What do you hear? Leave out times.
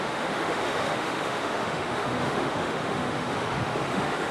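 Steady wash of waves against the seashore: an even rushing noise without distinct splashes, with a faint low hum underneath.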